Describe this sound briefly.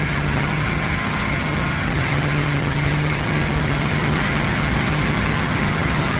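150 cc kart engine heard from onboard at racing speed, very loud. The revs fall into corners and climb out of them.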